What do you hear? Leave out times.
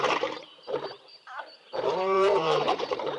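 Male lion roaring in a long bout.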